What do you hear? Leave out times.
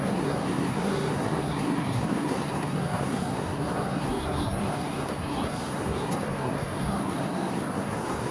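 Insects shrilling steadily at a high pitch over a broad outdoor hum of the city.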